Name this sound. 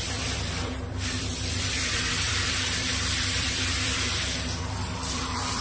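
shower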